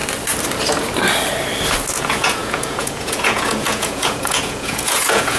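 Irregular clicks, rattles and scrapes from a Shark Rocket vacuum's plastic hose and body being handled while a stiff wire is pushed through the clogged hose, with a louder knock near the end. The vacuum is not running.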